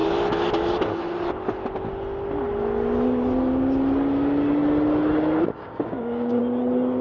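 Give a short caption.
High-performance cars, a BMW M5 F90 and a Porsche 911 Turbo S, accelerating hard. The engine pitch climbs repeatedly and drops back at each gear change, with a steady engine note before and after the run.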